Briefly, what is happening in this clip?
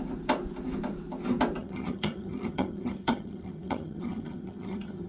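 Hand screwdriver turning out a rusted screw holding a furnace transformer to the sheet-metal cabinet.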